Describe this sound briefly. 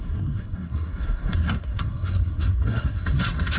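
Small metal clicks and scrapes of a lock washer and nut being fitted by hand onto a switch's threaded stem and bracket.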